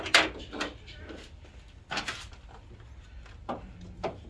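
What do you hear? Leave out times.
Scattered clicks, knocks and rattles of jumper cable clamps and engine-bay parts being handled while a jumper is hooked to a dead car battery, over a low steady hum.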